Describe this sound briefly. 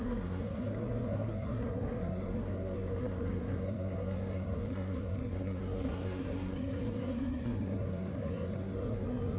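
Yamaha MT-07 parallel-twin engine through a Mivv Delta Race aftermarket exhaust, accelerating hard.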